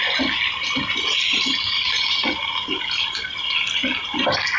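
Yogurt-marinated chicken sizzling in a pan of oil and butter while being stirred: a steady wet sizzle with soft scrapes and squelches every half second or so.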